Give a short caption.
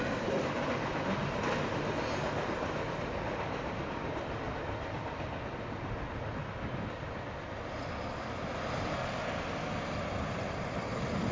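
Double-stack container freight cars rolling past on the rails.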